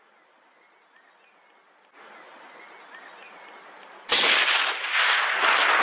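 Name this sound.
rifle shot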